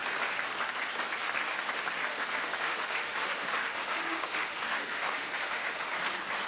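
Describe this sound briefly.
A large crowd applauding.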